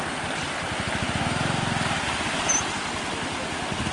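Small motorcycle engine idling in shallow river water, with an even low pulsing that swells slightly about a second in and again near the end, over the rush of the river flowing around the wheels.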